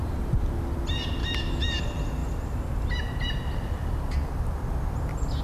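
Wild turkey gobbler gobbling in the woods: one call about a second in and a shorter one about three seconds in, over a steady low rumble.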